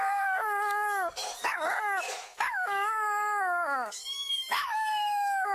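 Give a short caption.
A domestic cat meowing over and over.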